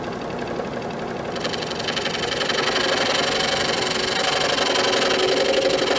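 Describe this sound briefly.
Scroll saw running.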